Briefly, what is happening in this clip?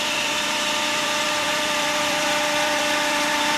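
Diesel-driven hydraulic power unit running under load during a pump lockup test, the pump's blades blocked so the hydraulic system builds pressure. A steady high hydraulic whine sits over engine noise.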